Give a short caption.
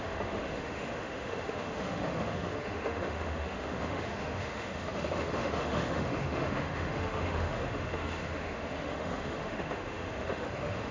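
Double-stack intermodal freight cars rolling past close by: a loud, steady rumble and rattle of steel wheels on the rails.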